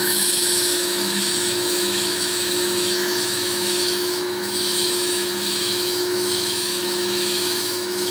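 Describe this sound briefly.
Heel scouring machine running, its abrasive drum sanding the stacked leather heel of a cowboy boot.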